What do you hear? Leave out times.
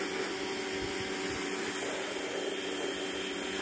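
Small electric pressure washer running steadily: a constant motor-and-pump hum under the hiss of the water jet striking a steel grille panel, rinsing off rust-remover residue.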